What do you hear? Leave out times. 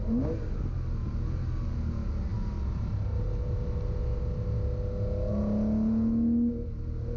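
Car engine heard from inside the cabin, climbing in pitch under acceleration and dropping at each gear change, several times over, above a steady low road rumble.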